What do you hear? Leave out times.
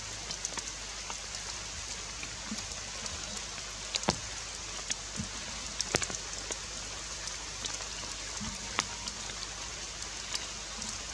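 Rain falling on forest leaves: a steady hiss with sharp drips and taps scattered at irregular intervals.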